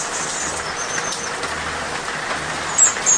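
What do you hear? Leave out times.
Hummingbird giving scattered clusters of short, very high, squeaky chirps over the steady hiss of falling rain.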